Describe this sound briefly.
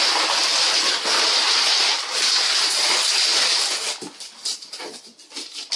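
Brown kraft wrapping paper being torn and crumpled off a cardboard box: continuous crinkling and ripping in uneven swells.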